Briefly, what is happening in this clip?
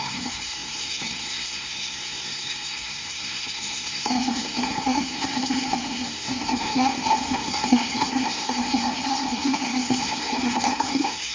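Bathroom sink tap running with a steady hiss.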